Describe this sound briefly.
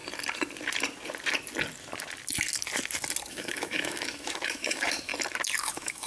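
Close-miked eating: biting and chewing crunchy fried chicken and buttered toast, with many small irregular crunches and wet mouth clicks.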